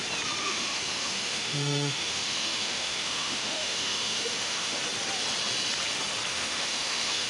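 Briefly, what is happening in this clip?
Steady rush of flowing river water, even and unbroken throughout.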